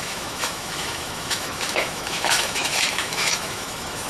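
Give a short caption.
Folded paper star handled in the hands, its stiff paper crackling and rustling in scattered short bursts.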